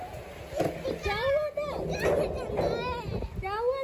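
A young boy squealing and laughing while playing, with several high rising-and-falling cries from about a second in.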